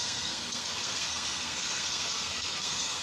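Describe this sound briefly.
Steady factory machinery noise with an uneven, fluttering high hiss over a low rumble.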